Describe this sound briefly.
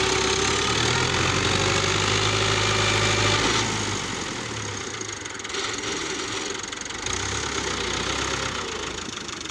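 Fiat 640 tractor's diesel engine running under varying load while working a rear blade through sand, its revs rising and falling.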